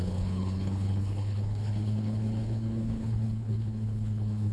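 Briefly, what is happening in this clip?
Opel Speedster engine heard from inside the cockpit while driving at speed, a loud steady note that climbs slowly for long stretches.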